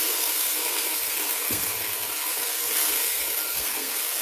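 Curry masala of onion and tomato sizzling steadily in a pan on medium heat, just after a splash of boiled water went in, with a steady hiss. A wooden spoon stirring through it makes a few soft knocks.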